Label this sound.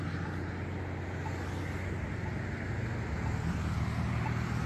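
traffic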